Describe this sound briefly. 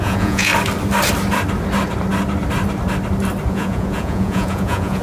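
A puppy panting in short, uneven breaths, over a faint steady hum.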